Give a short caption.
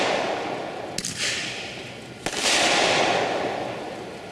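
500 gram consumer fireworks cake firing.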